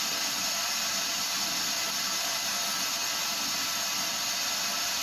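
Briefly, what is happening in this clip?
A steady, even hiss with no changes or distinct events.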